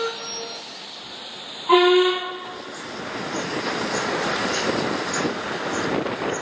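Steam locomotive whistle of LMS Black Five 4-6-0 No. 45110: a held note dies away in the first half-second, then a short, loud blast sounds about one and a half seconds in. After it comes the steady rushing noise of the train running, heard from a carriage.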